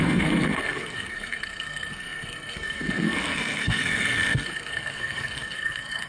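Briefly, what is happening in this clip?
Scuba regulator exhaust bubbles.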